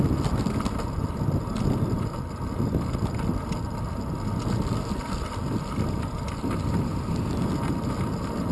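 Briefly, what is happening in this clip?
Steady wind buffeting and road rumble from a moving bicycle, picked up by a handlebar-mounted action camera.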